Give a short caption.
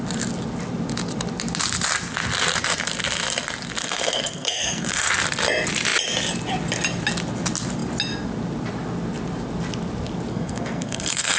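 Crisp, flaky puff-pastry layers of a mille-feuille crackling and shattering as a knife and fork cut down through them.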